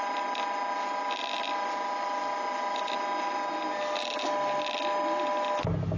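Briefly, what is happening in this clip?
A steady hum of several held tones, with a few faint light taps and rustles as pastry lids are pressed onto a metal muffin tin.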